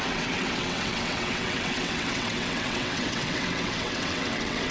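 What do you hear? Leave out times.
Sound-fitted N gauge Class 321 model train running on the layout: its DCC sound decoder plays electric multiple unit running sounds through the model's small speaker, mixed with the model's wheels on the track, a steady sound that carries on after the train has gone out of sight.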